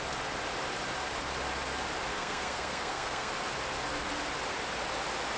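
Mountain river rushing over a rocky bed, a steady even sound of running water.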